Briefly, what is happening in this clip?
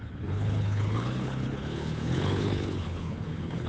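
Can-Am Commander side-by-side's V-twin engine idling.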